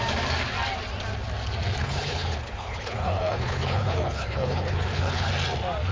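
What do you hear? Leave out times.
1995 Jeep Grand Cherokee's engine revving up and down as it drives over dirt jumps and bumps, with the pitch rising and falling several times.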